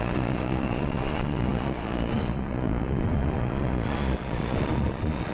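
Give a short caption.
A ČSD class 754 'brejlovec' diesel locomotive hauling a passenger train draws into the station, growing louder as it approaches.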